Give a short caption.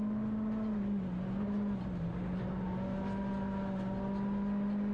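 Škoda Fabia R5 rally car engine running at fairly steady high revs, its pitch dipping briefly and recovering several times, as when the driver lifts off and changes gear.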